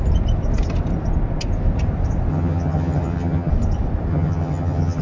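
Road and engine noise inside a moving car's cabin: a steady low rumble with faint small ticks and rattles, and one sharp click about one and a half seconds in.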